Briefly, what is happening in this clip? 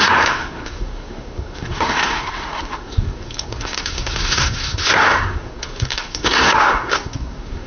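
A large kitchen knife trimming the crusts off a toasted sandwich.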